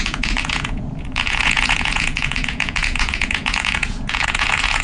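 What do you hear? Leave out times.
Typing on a Meletrix Zoom65 Essential Edition mechanical keyboard with stock, factory-lubed Akko V3 Cream Blue Pro switches, lubed stabilizers and PBT keycaps: fast runs of key clacks.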